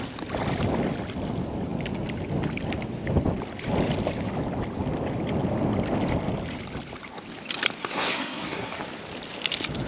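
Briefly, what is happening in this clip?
Wind buffeting the microphone in gusts, a loud uneven rumble that swells and fades, with a few short clicks and rustles of handling.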